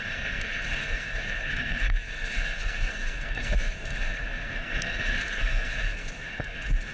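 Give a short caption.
Mountain bike ridden downhill, heard from a helmet camera.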